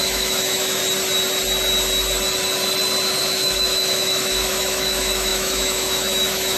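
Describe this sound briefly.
Electric long-handled drywall sander running with its disc against a textured acoustic ceiling.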